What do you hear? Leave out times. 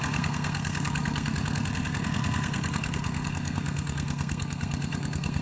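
Single-cylinder diesel engine of a two-wheel walking tractor running steadily as its cage wheels churn through a muddy paddy.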